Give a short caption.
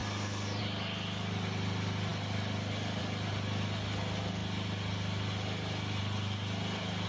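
The hydraulic forklift tire press running steadily with a constant machine hum as its ram pushes the rim out of a solid 7.00-12 forklift tire.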